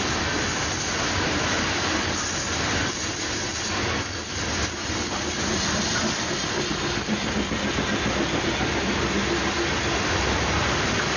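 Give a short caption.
Freight train of coal hopper cars rolling steadily past, steel wheels running and clicking over the rail.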